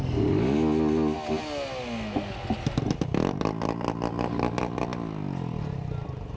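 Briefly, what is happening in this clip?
Motorcycle engine revved.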